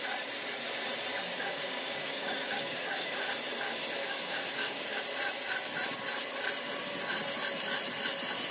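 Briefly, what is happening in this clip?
Band saw cutting through a thick wooden slab along a curved line: a steady, even sawing noise.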